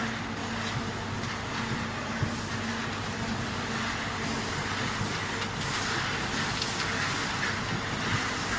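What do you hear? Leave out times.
Gas-fired drum tea-processing machine running.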